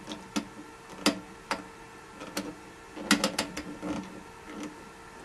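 Irregular clicks and knocks from turning the front-panel knobs and switches of a Bell & Howell solid-state oscilloscope, a quick run of them about three and a half seconds in, with a faint steady hum underneath.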